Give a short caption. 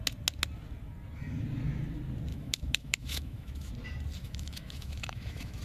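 A lollipop wrapper being crinkled and peeled open by fingers.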